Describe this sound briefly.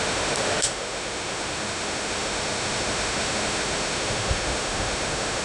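Steady outdoor background hiss.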